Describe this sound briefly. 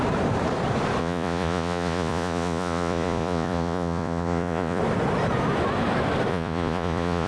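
Heavy ocean surf breaking and foaming up a sandy beach at the water's edge, with wind buffeting the microphone.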